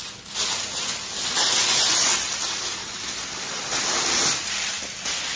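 Thin wrapping paper crinkling and rustling as it is handled and pulled out of a cardboard box, loudest about two seconds in. It is noisy enough to need an apology.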